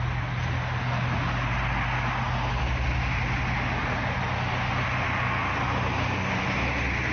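Steady outdoor background noise like road traffic, an even hiss with a low hum underneath.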